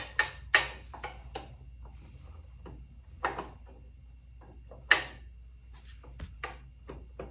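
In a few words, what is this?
parts handling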